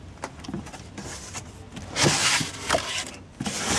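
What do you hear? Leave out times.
A cardboard shipping box being opened by hand: scattered clicks and scrapes of cardboard and plastic wrap.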